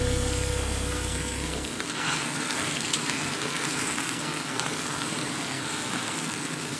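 Broth simmering and sizzling in a wok around freshly added shredded squash, a steady fizzing hiss with faint crackles, and a few light scrapes of a metal spatula stirring.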